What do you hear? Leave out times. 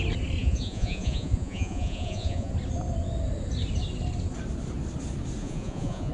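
Birds chirping and singing over steady outdoor background noise.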